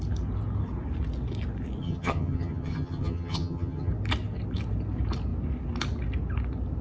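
A person chewing a mouthful of vegetable breakfast burrito close to the microphone, with irregular soft, wet mouth clicks.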